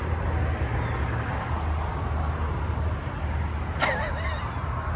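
Road noise from passing traffic: a steady rushing hiss over a low hum.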